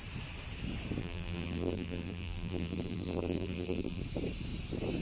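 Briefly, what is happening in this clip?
Steady high-pitched buzzing of cicadas in the trees.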